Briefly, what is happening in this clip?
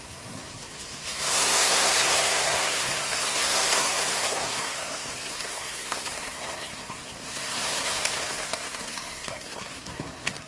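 Water poured from a plastic bottle into an iron wok of onion-and-spice masala frying in hot oil, sizzling as it hits.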